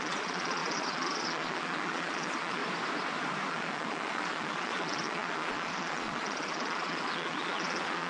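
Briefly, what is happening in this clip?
Mountain meadow ambience: a faint, steady rushing hiss, with high, thin trilling calls of small creatures coming and going several times.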